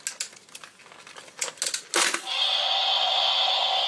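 Plastic clicks and rustles from handling a Godzilla Atomic Roar toy figure, then a sharp click about two seconds in as its atomic-breath feature starts. The feature runs with a steady hissing buzz to the end.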